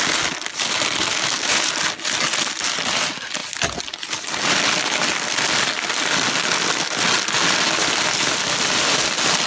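Thin plastic crinkling and rustling as a grey poly mailer bag is cut and pulled open by hand, and the clear plastic bag wrapping the plush toys inside is handled; the rustling eases briefly a few seconds in.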